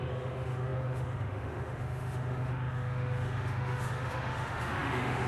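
Diesel locomotive engine running with a steady low drone and a few steady whining tones. A rushing noise swells about four and a half seconds in.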